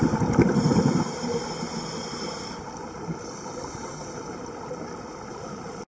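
Underwater sound picked up through a camera housing: scuba divers' exhaled bubbles crackling and rumbling for about the first second, then a steady hiss that drops in level about three seconds in. It cuts off abruptly near the end.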